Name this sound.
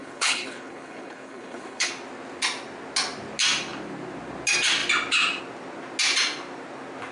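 parrot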